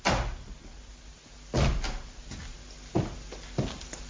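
Three heavy thuds about a second and a half apart, the middle one loudest, with a smaller knock just before the end.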